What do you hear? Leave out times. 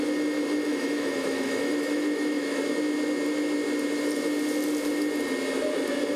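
Electric hydraulic pump of a 1/14-scale RC hydraulic excavator, whining steadily while the boom and bucket work.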